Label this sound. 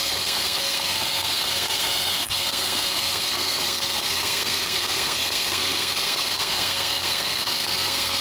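belt grinder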